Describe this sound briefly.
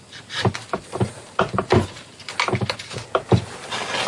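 Hand-stitching a birch bark knife sheath: a needle and thread worked through the bark, making scattered light clicks, taps and rustles.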